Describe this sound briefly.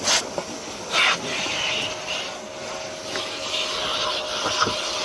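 Car-wash vacuum running with a steady hiss and faint hum while its hose nozzle is drawn over the boot carpet, with a few short scrapes or knocks of the nozzle.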